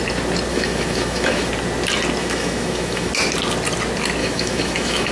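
Close-miked chewing of a mouthful of food, soft and wet, with scattered small mouth clicks and one sharper click a little past halfway.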